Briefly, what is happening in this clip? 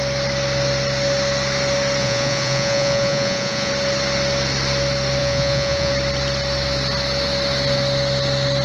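Truck-mounted Martignani mist-blower sprayer running steadily while it blows a spray mist, its fan and the carrier truck's engine giving a continuous loud drone with a steady whining tone.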